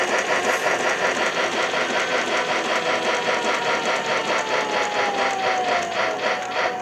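Toy steam locomotive running on its plastic track: a small electric motor whirring under a fast, even clatter of wheels and gears, slowing slightly towards the end. A louder hiss comes in near the end.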